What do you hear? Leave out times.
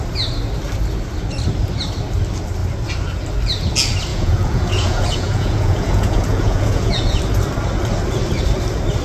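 A flock of green parakeets calling.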